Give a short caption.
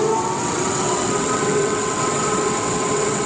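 Laminar flow hood blower switched on and spinning up.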